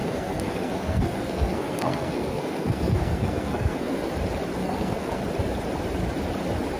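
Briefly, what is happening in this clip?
Shallow mountain stream rushing and splashing over rocks in a steady wash of water noise.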